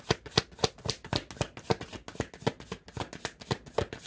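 A deck of tarot cards being shuffled by hand: a steady run of quick card slaps and riffles, about four a second.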